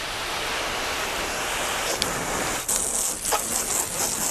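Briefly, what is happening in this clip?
Garden hose spray nozzle rinsing water over a car's paint.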